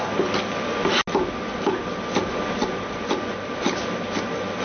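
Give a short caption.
Kitchen cleaver chopping green vegetable stalks on a thick wooden chopping block: a quick, even run of knocks on the board that carries on throughout.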